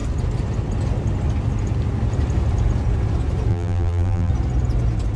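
Truck engine running under way with a steady low drone, joined by road noise and faint rattling ticks.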